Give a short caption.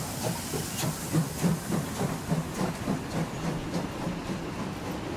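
A line of German class 52 and class 50 steam locomotives rolling slowly past.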